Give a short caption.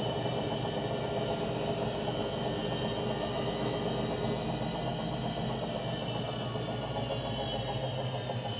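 Electrolux TimeSaver top-loading washing machine in its spin cycle: a steady motor whine with drum hum.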